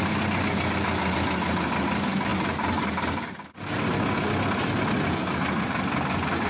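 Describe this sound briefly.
Sonalika DI 750 tractor's diesel engine running steadily as the tractor drives along.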